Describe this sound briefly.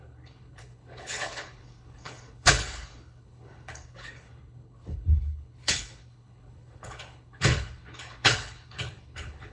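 Carpet power stretcher and hand tools being handled and set on the carpet.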